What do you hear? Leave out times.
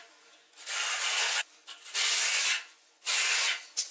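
Steel notched trowel scraping tile adhesive across a cement-rendered wall.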